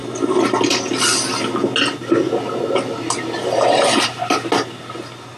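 Skateboard wheels rolling over concrete in a rushing noise, broken by a run of sharp clacks and knocks from the board. It is loudest at the start and fades away near the end.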